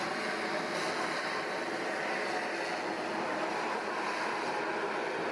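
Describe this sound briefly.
Twin turboprop engines of a taxiing Beechcraft King Air running steadily at low taxi power: a loud, even whine and propeller hum.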